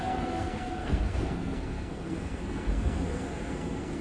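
Hanshin 9000 series electric train running, heard from inside the car. A steady motor whine dies away about half a second in, leaving the rolling noise of the wheels on the rails with a couple of low thumps.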